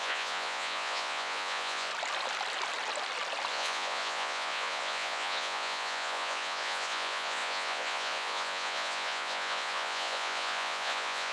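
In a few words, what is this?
stream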